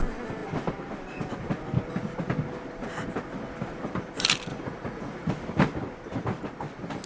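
Passenger train running, with wheels knocking irregularly over the rails under a steady rumble. There is a short hiss about halfway through.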